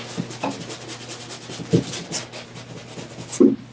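An angled paintbrush scratching and rubbing across a stretched canvas in a run of fine, scratchy strokes, with a couple of louder short bumps about two seconds in and near the end.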